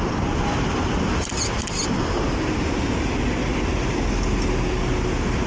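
Three quick sharp clicks of a camera shutter about a second in, over steady outdoor street and wind noise.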